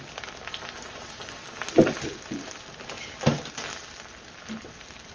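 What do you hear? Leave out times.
Eggs frying in oil on a Blackstone 22-inch griddle top.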